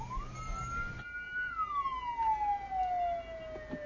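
Ambulance siren wailing through one slow cycle: the pitch rises quickly in the first half second, holds high, then falls slowly over about two and a half seconds.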